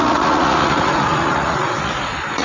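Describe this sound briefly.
A motor vehicle engine running steadily.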